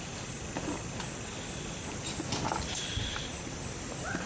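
Forest insects droning steadily on a high pitch, with an evenly pulsed chirp running under the drone. A few light clicks come about midway, the sharpest about three seconds in.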